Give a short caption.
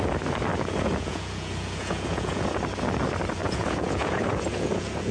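Honda Pioneer 1000-5 side-by-side running steadily with a strong low engine drone.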